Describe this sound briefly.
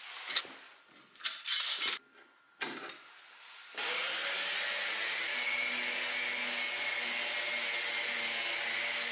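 A few scattered knocks and clatters.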